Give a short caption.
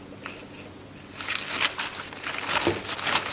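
Plastic bubble wrap crinkling and rustling in irregular bursts as a ferret burrows and wriggles inside it.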